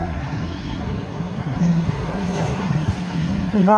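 Steady low rumble of a motor vehicle or road traffic, with faint voices over it. Near the end a voice starts a drawn-out, wavering 'vaa'.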